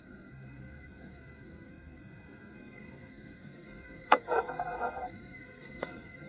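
Square-wave tone from a NE555 timer generator played through a small speaker: a steady high-pitched beep with overtones, growing slowly louder as the volume potentiometer is turned up. About four seconds in there is a click with a brief burst of other sound, and a second click follows a moment later.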